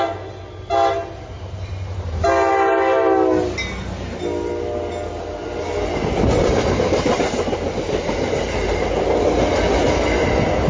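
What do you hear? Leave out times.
New Jersey Transit commuter train of multilevel coaches passing close, with rumble and wheel noise.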